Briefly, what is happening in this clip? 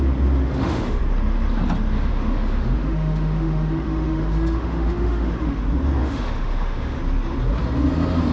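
Heavy diesel truck engine running at a steady low idle.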